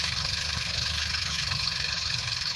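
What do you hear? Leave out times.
Sonalika tractor's diesel engine running steadily as it pulls a tillage implement through the soil, a rapid clatter over a low rumble.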